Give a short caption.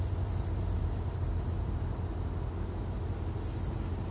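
Insects chirping steadily in a high, pulsing band over a low, steady rumble from diesel freight locomotives approaching slowly along the yard track.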